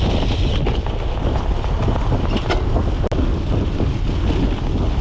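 Wind buffeting the microphone of a seat-mounted camera on a cyclocross bike, over a steady low rumble from the bike running across rough ground, with a few faint rattling clicks. The sound drops out for an instant a little past halfway.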